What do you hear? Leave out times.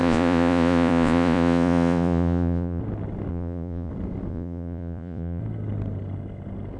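Volantex Phoenix 2400 motor glider's brushless electric motor and propeller, heard from the onboard camera.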